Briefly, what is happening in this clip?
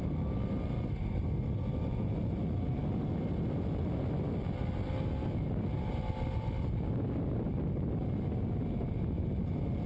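Suzuki SV650's V-twin engine running while the bike is ridden, its pitch sweeping down and back up as the rider eases off and accelerates, over a constant rush of wind and road noise.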